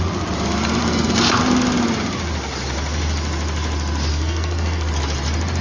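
Engine of a Peterbilt 320 front-loader garbage truck running on compressed natural gas, a steady low rumble as it pulls up to a dumpster, with its pitch rising and falling once about half a second in. A couple of brief sharp sounds stand out over it.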